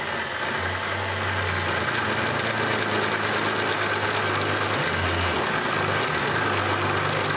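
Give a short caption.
Cordless battery drill running steadily as it turns a barrel seat cutter on its arbor, fed slowly into a 1911 80% frame held in a cutting jig.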